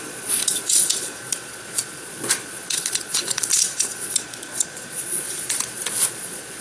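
Plastic Lego bricks clicking and snapping as pieces are handled and pressed onto a small brick-built model, with a quick run of sharp clicks from about half a second in until past the middle.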